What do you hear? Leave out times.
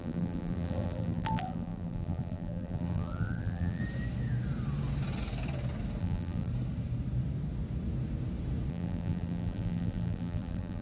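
Car engine and tyre noise heard from inside the moving car's cabin, a steady low hum and rumble.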